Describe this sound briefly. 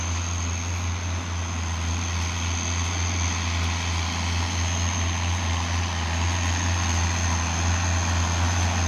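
Tractor diesel engines working steadily under load as they pull reversible ploughs through the soil. They grow louder as the tractors come closer, and a thin high whine sits over the engine drone.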